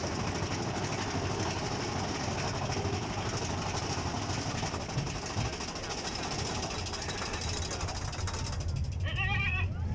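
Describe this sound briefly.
Big Thunder Mountain Railroad mine-train roller coaster running along its track: a steady, noisy rush of the moving train and the air over the open car.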